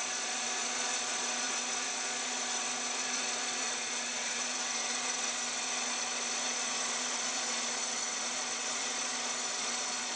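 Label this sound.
CNC router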